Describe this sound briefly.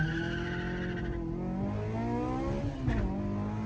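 Honda car engine pulling hard through the gears. Its pitch climbs.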